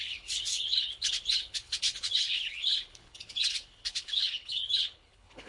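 A colony of budgerigars chirping and chattering, a dense run of quick high chirps, with a short lull about five seconds in.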